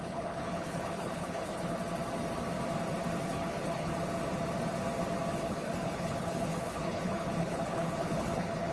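Galvo laser engraver running with a steady fan hum and a held tone. From about half a second in until near the end, a high hiss joins it as the laser burns into the wooden workpiece.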